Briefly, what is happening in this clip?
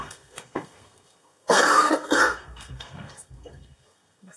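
A few coughs and throat-clearing sounds in a room.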